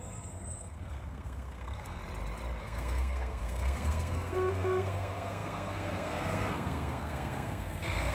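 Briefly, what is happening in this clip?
Volvo FM12 truck's 12-litre six-cylinder diesel engine running, its revs rising and falling several times.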